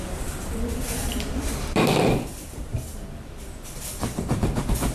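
A sharp knock or clatter about two seconds in, then a serrated knife sawing through a block of rigid packing foam in quick back-and-forth strokes near the end.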